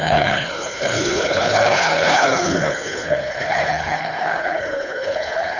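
Zombie groaning: a run of low, drawn-out, wavering groans from a human voice, starting almost at once and following one after another.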